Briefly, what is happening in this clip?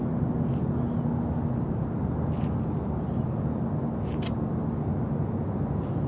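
Steady low rumble of distant city traffic.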